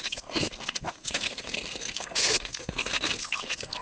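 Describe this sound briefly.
Close-miked eating sounds: a person chewing and crunching food with wet mouth clicks.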